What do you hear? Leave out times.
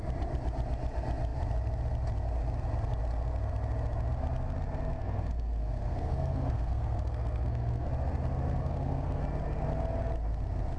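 1995 Chevrolet C/K 1500 pickup heard from inside the cab while driving: steady engine and road noise.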